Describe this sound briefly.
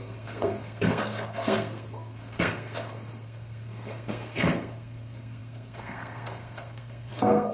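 Plastic slide pieces cut from cutting board knocking and scraping against the steel guide rails of a forge press as they are fitted by hand: a string of irregular clunks and clicks. A steady low hum runs underneath.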